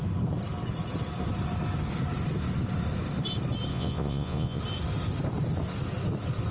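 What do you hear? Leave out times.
City road traffic heard from a moving vehicle: a steady low rumble of engine, tyres and wind on the microphone.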